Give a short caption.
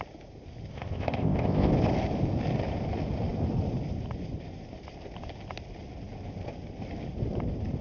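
Skis sliding and scraping over groomed snow.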